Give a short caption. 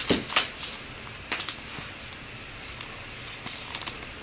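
Glossy chromium Topps Finest baseball cards handled and flipped through by hand.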